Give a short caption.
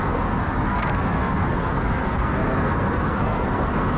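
Steady city street traffic noise.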